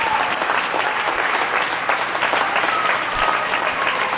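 Crowd applauding in a gymnasium: dense, steady clapping.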